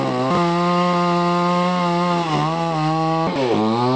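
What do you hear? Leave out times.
Chainsaw cutting into the base of a tree trunk.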